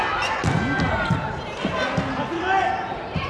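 A volleyball being struck during a rally in an arena, with one sharp hit about half a second in and a few lighter ones. Shouting voices of players and crowd run through it.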